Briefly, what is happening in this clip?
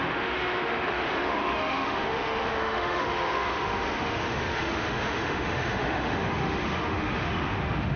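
Airbus A320-231's IAE V2500 turbofan engines at takeoff power.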